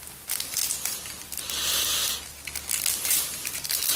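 Deck of Yu-Gi-Oh! trading cards handled in the hands: faint rustling and light clicks of card against card, with a longer soft rustle about two seconds in.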